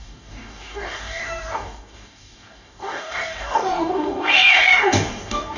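Domestic cat meowing while being bathed in a tub of water: a short meow about half a second in, then a longer, louder drawn-out yowl from about two and a half seconds in.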